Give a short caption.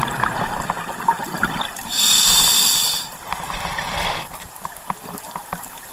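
Scuba regulator breathing, heard through a GoPro's underwater housing.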